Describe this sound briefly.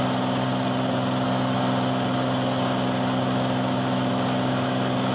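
Cirrus SR22's six-cylinder engine and propeller drone heard inside the cabin in cruise flight at about 74% power.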